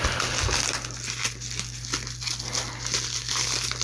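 Plastic mailer and bubble-wrap packaging crinkling and rustling in irregular crackles as it is handled and pulled at.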